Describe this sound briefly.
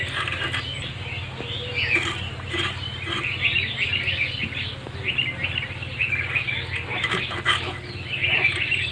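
Small birds chirping continuously and busily, with scattered light clicks and scrapes from small fish being scaled by hand against a boti blade over a steel plate, over a steady low hum.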